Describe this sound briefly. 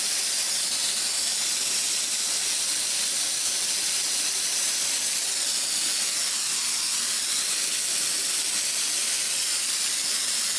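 Belt grinder running with a knife blade held against its contact wheel for a hollow grind, under a steady hiss from the mist coolant spray aimed at the belt. A faint steady hum from the machine sits beneath the hiss.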